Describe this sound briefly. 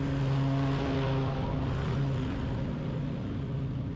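Walk-behind lawn mower engine running steadily under load as it cuts grass.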